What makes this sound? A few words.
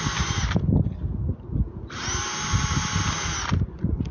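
cordless drill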